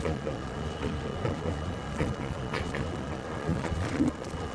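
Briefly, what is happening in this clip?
R32 subway car running at speed on elevated track, heard from inside the front car: a steady rumbling roar of wheels on rail, broken by irregular sharp clacks over rail joints, with a few thin steady whining tones above it.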